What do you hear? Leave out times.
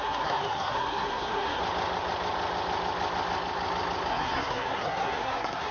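Scania 141's V8 diesel engine idling steadily, with an even, fast pulse of firing strokes.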